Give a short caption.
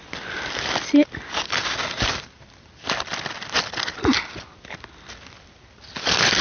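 Dry fallen leaves rustling and crackling in irregular bursts as they are disturbed.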